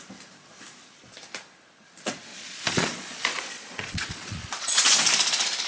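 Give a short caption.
Footsteps crunching and scraping over rubble and debris.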